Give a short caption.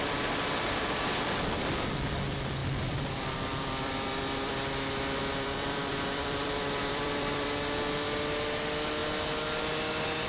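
Superkart engine running hard at speed, heard close up over a steady rush of wind noise.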